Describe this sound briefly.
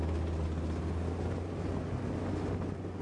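Tracked armoured personnel carrier's diesel engine running under load as it drives over rough ground, a steady low drone with rumbling noise.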